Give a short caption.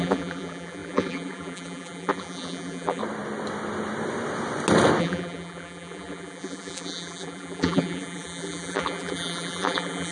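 Aerial firework shells bursting: four loud bangs, each trailing off in an echo, with smaller cracks and pops scattered irregularly between them.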